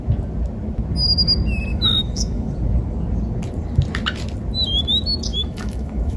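Small birds chirping in short, high calls, a few at a time, with clusters at about one, one and a half and four and a half seconds in. Beneath them are soft scrapes and light clicks of a silicone spatula working cream cheese around a glass bowl.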